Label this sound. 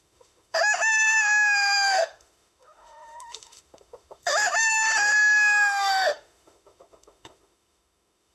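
rooster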